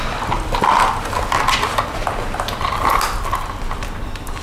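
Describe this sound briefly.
Handling noises from a handbag and its metal chain strap: scattered light clicks, clinks and rustles as it is rummaged through and a phone is taken out.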